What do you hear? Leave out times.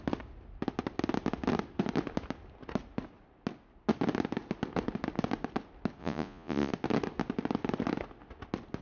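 Professional aerial fireworks display by La Rosa srl.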